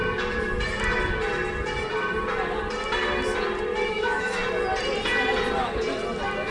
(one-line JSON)
{"title": "Venise, Italie - Vespera", "date": "2005-08-07 18:01:00", "description": "Angelus bells in Venezia. Walking around San Rocco & San Pantalon one can hear the sound of bells differently colored by the size & configuration of each little street but also a strange acoustic phenomenon wich is the permanence of a certain range of frequencies (around 400/500Hz) all along the walk. It feels like the whole space is saturated by this tone.", "latitude": "45.44", "longitude": "12.33", "altitude": "6", "timezone": "Europe/Rome"}